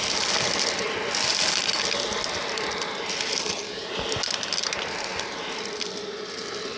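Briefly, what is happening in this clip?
Cordless stick vacuum running and sucking up small hard bits of debris off cardboard, the pieces rattling and crunching up the tube.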